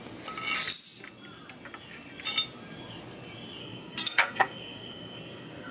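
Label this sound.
tape measure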